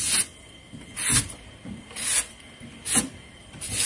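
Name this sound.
scraping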